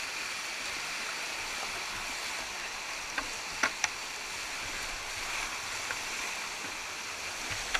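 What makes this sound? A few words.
rapids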